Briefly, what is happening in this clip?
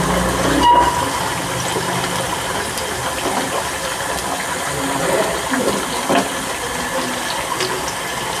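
Potato fries deep-frying in hot oil in a wok: a steady sizzle, with a few clinks of a metal slotted spatula against the pan as they are stirred.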